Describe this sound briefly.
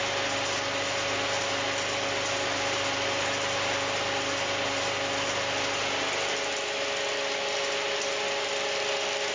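Bauer P5 16mm film projector and the motor-driven Nipkow scanning disk of a mechanical telecine running steadily: a continuous whirring machine noise with a steady mid-pitched tone and a low hum.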